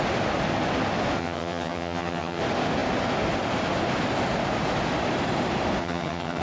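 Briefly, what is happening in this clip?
Ocean surf breaking and washing up the beach, a steady rush of waves.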